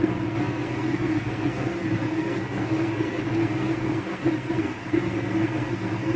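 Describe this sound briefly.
Steady mechanical drone: a low hum with a rushing whir over it, running without a break.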